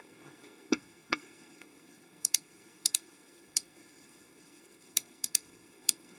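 Keys being pressed one at a time on a computer keyboard: about a dozen separate, faint clicks, some in quick pairs, at an unhurried, irregular pace.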